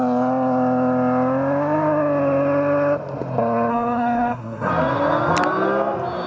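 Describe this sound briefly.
A BMW E36 M3 rally car's straight-six engine at high revs under full throttle, climbing in pitch and dropping at each gear change as it passes.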